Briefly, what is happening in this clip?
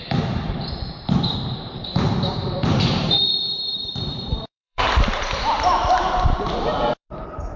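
A basketball bouncing on an indoor court during a game, with players' voices and shouts echoing in a large hall.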